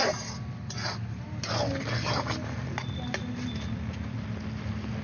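Metal spoon scraping and clinking against a steel wok, stirring a thick, dry fish curry in repeated strokes, with a faint metallic ring about halfway through. A steady low hum runs underneath.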